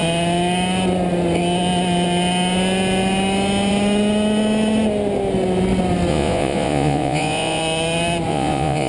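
100cc go-kart's single-cylinder two-stroke engine running hard on track. The revs climb slowly, drop about five seconds in, then fall sharply near the end and pick up again, as the kart lifts off for corners and accelerates out.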